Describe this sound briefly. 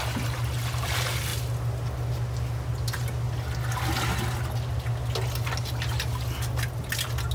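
Muddy water being bailed out of a clay pit with a metal pot: repeated scoops and pours.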